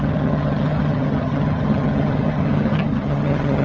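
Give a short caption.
Yanmar four-cylinder diesel engine of a Komatsu PC40MRX compact excavator running steadily at an even pitch while the boom and bucket are worked.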